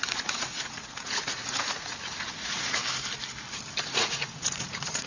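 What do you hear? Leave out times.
Close-up eating sounds of a man working through a huge multi-patty cheeseburger: wet chewing and lip-smacking, heard as a steady scatter of short clicks and crackles. Paper wrapper crinkles now and then.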